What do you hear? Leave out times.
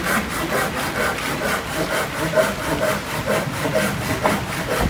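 Saw cutting through timber in quick, even back-and-forth strokes.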